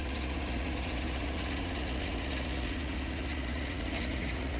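RK24 subcompact tractor's diesel engine running steadily just above idle while the hydraulic front loader is slowly raised. The engine note shifts slightly about four seconds in.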